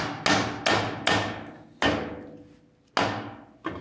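Hammer blows on a steel forge air pipe, bending it down to fit the hand-crank blower outlet: four quick strikes about half a second apart, then slower ones a second or so apart, the last one lighter. Each blow rings briefly in the pipe.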